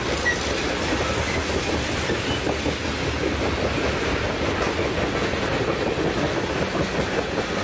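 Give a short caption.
Freight train rolling steadily along the rails.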